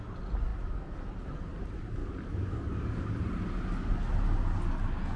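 Road traffic on the street alongside: a car's tyre noise swelling to a peak about four to five seconds in and easing off, over a steady low rumble.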